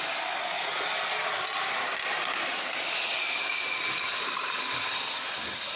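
H0-scale model train running along the track, a steady faint hiss of rolling wheels and motor. There are a few sharp clicks about one and a half seconds in and a faint high whine for a second or so midway.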